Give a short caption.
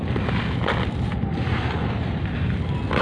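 Crushed charcoal granules crunching and rustling as hands scoop, squeeze and crumble handfuls back onto the pile, in about seven separate bursts.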